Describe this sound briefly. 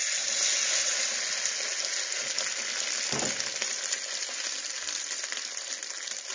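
Slices of giant puffball mushroom, coated in flour and egg, frying in hot oil in a pan.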